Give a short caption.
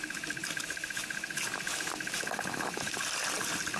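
A wooden pole jabbed into a water-filled hole in lake ice, knocking against floating ice chunks with a few sharp clunks amid light sloshing of slush and water.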